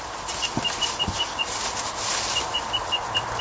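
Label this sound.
bird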